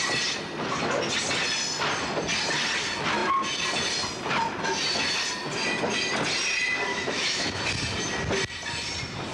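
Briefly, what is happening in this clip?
A freight train of loaded bogie hopper wagons rolling past close by: wheels clattering over the track, with high-pitched squealing from the wheels throughout.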